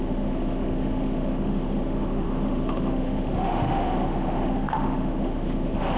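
Spray gun being cleaned by hand: solvent poured into the gun's paint cup, the plastic bottle set down with a soft thump about four seconds in, a sharp click from the gun a second later, and a soft swish as the cup is swirled near the end, over a steady low hum.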